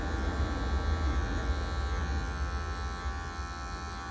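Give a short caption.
Electric hair clipper, run with no guard, buzzing steadily as it cuts hair close to the skin.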